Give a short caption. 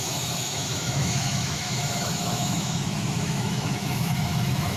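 18-inch two-roll rubber mixing mill running: a steady mechanical hum from its drive with a hiss above it.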